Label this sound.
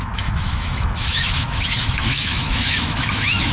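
rubbing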